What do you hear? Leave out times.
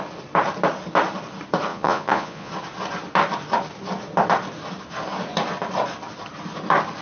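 Chalk writing on a chalkboard: a run of short, irregular scratches and taps as words are written out.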